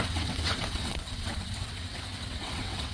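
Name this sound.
plastic sheet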